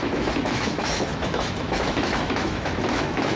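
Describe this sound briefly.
Freight train wagons, covered hoppers and container cars, rolling steadily past, their wheels making a continuous run of clickety-clack over the rail joints.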